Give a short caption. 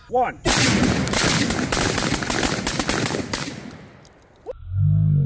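A man laughs briefly.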